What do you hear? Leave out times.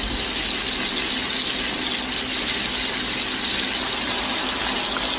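Chicken wings deep-frying in hot oil.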